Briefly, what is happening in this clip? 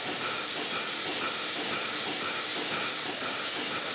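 Milking-parlour machinery running: a steady, loud hiss of air and vacuum with a soft regular pulsing underneath, as from the milking units' pulsation.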